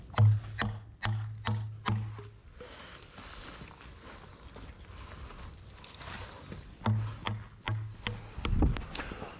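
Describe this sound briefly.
Hammer driving a nail into a wooden board.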